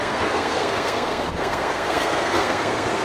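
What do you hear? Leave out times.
Surf breaking on a sandy beach, a wash of noise that swells and fades in slow surges as each set of waves comes in.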